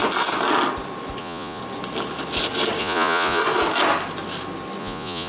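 Kitchen knife sawing back and forth through fried pork rind with meat (chicharrón) on a plastic cutting board, chopping it into small pieces. The quick strokes come in two spells, a quieter pause between them, and the loudest stroke comes about four seconds in.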